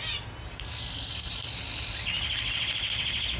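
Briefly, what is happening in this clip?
Canary singing: long phrases of fast trills and rapid repeated notes, one phrase after another with short gaps.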